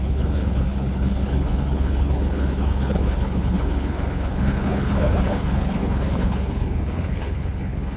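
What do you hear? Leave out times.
An engine running steadily at idle: a low, even hum with no change in speed.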